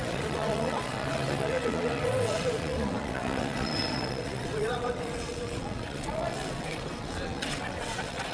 Villavicencio, Meta, Colombia - Mercados Campesinos 7 Marzo 2015
Ambientes Sonoros en los Mercados Campesinos que tienen lugar cada quince días en el polideportivo del barrio La Esperanza séptima etapa.
March 2015